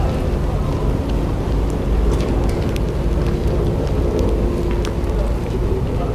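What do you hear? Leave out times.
Outdoor ambience: faint voices murmuring in the background, with scattered sharp clicks.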